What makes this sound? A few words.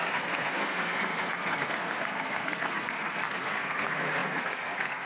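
crowd applause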